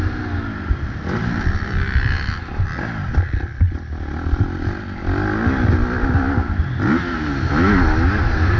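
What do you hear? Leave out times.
A Husqvarna FC 250 four-stroke single-cylinder motocross engine, heard onboard and close to the microphone. It revs up and drops back again and again as the rider opens and closes the throttle and shifts through the gears. A steady low rumble runs underneath.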